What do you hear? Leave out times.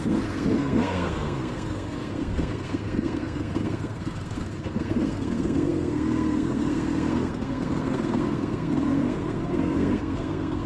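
A motor vehicle's engine running continuously, rising and falling a little in pitch as the load changes.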